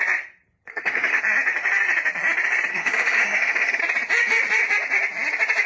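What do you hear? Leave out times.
Handheld duck call blown to imitate a live duck's quacking. A couple of single quacks come first.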